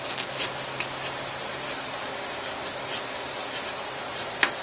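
Hobby knife blade cutting curved scallops through a paper plan into foam board: a run of short, irregular scratchy strokes, with a sharper click about four and a half seconds in.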